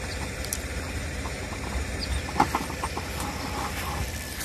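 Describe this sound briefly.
Irregular light knocks and clacks as the RV sewer hose is slid into the trailer's rear bumper storage tube and the bumper cap is put back on, over a low steady rumble.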